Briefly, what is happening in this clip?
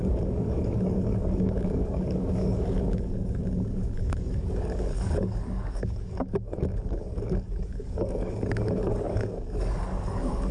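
Steady rumble of wind on the microphone and tyres rolling over rough ground while a cyclocross bike is ridden at race pace.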